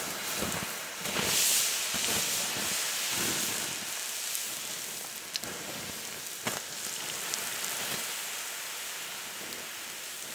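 Glowing campfire embers being doused with water: a hissing, sizzling rush of steam that starts suddenly, swells about a second in, then slowly dies away, with a couple of sharp pops in the middle.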